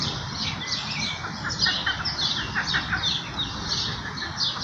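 Many small birds chirping without a break: short, high chirps in quick succession over a low, steady background hum.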